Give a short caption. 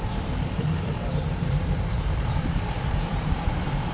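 Street ambience with a steady low rumble.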